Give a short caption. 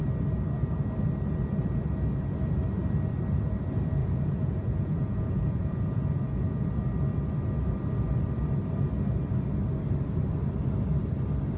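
Cabin noise inside an Embraer 170 climbing after takeoff: the steady roar of its GE CF34 turbofans and the rush of air, with a few faint steady whining tones on top.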